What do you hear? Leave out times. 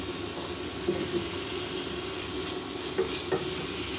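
Ginger being grated on a metal hand grater over a frying pan.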